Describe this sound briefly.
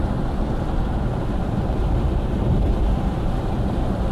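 Steady road and engine noise heard from inside a moving car.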